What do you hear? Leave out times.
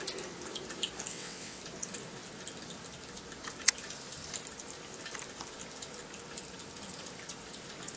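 Domestic cat lapping water from a toilet bowl: faint, irregular small wet ticks.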